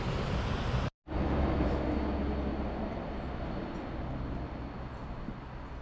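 Steady rushing of river water in a rocky gorge, broken by a brief silence about a second in, then going on as a duller rush with a low rumble that slowly fades.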